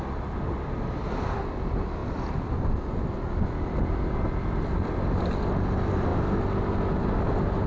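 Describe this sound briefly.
Riding a motorbike at speed: heavy wind rumble on the handlebar camera's microphone, with the bike's steady engine hum underneath.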